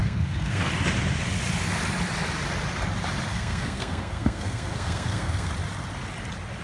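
Small ocean waves washing in over shallow reef and sand, a steady hiss of surf, with wind noise on the microphone adding a low rumble.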